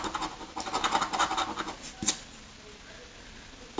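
A coin scraping the coating off a scratch-off lottery ticket in quick, faint strokes, with a single click a little over two seconds in, after which the scraping goes quieter.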